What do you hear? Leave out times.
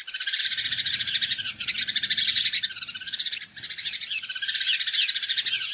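A dense, continuous chorus of chirping birds.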